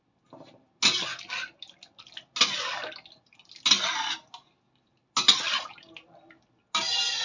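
Metal ladle stirring chunks of beef through thin rendang sauce in a large metal wok: five strokes of metal scraping the pan through the wet sauce, roughly a second and a half apart.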